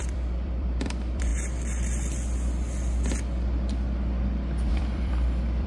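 Steady low hum of room noise with a few faint clicks, as a flexible-neck electric arc lighter is held to a candle wick and lights it.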